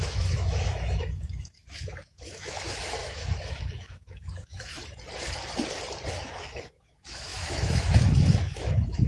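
Sea water lapping and washing against the rocks of a breakwater, a hiss that swells and fades in waves, with wind buffeting the microphone as a low rumble at the start and again near the end.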